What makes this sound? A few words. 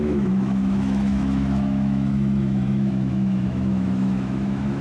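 car engine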